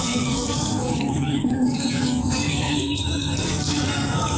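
Mains tap water running steadily from a hose onto a tiled floor.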